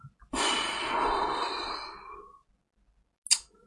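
A man sighs: one long breath out, starting about half a second in and fading away over about two seconds. A short click follows near the end.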